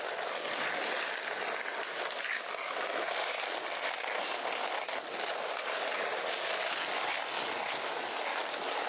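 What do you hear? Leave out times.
Skateboard wheels rolling hard over rough pavement, a dense steady noise with small clacks from the board.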